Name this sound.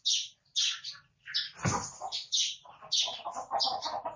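monkey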